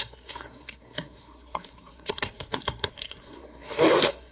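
A telephone bell ringing, with knives and forks clicking and scraping on china plates. About four seconds in there is a brief, louder eating noise as a forkful goes into a mouth.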